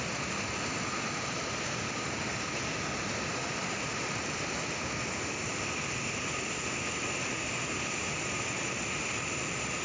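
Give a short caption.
Fast, turbulent river water rushing and churning through a channel, a steady, unbroken wash of noise.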